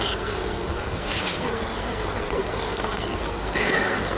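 Steady buzzing of a Buckfast honeybee colony in a hive opened for frame inspection. A brief rustle comes about one and a half seconds in.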